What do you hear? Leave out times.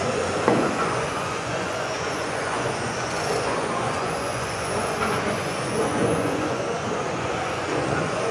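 Several electric 1:10 radio-controlled touring cars racing round a hall track, their motors giving high whines that rise and fall as they accelerate and brake.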